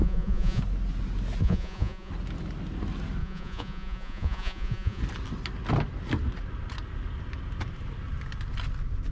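Car doors being handled on a 2021 Toyota Highlander: a knock about two seconds in, then a louder click and knock around six seconds as the rear door handle is pulled and the latch releases. A steady low rumble runs underneath.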